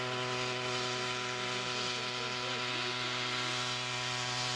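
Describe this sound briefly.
Homemade radio-controlled coaxial helicopter's 100 cc engine running at a steady hovering speed, its pitch holding level, with the whir of the two spinning rotors.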